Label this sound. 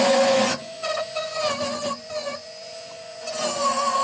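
rotary tool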